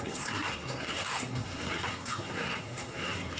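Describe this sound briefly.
Someone biting and chewing ridged potato chips (Ruffles Flamin' Hot BBQ).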